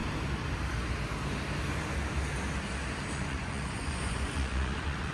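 Steady outdoor background noise: a constant low rumble with a softer even hiss above it and no distinct events.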